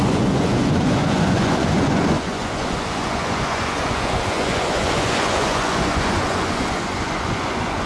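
Small sea waves breaking and washing up a sandy beach in a steady rushing surf. Wind rumbles on the microphone until about two seconds in, then drops away suddenly, leaving the surf clearer.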